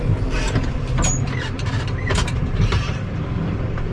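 Case IH Maxxum tractor engine running steadily, heard from inside the cab, with several sharp clicks and knocks from the cab and its controls.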